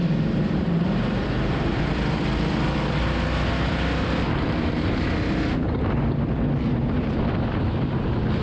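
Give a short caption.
Ford figure-8 race car's engine heard loud from inside the cockpit on track, its pitch rising and falling with the throttle.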